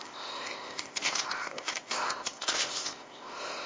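A small fishing-hook packet being handled as a hook is pulled from it: a flurry of crackly rustling and small sharp clicks for about two seconds in the middle, with quieter fumbling either side.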